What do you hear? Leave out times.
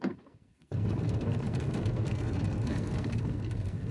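Car driving, heard from inside the cabin.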